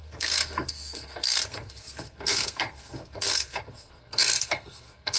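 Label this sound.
ratchet wrench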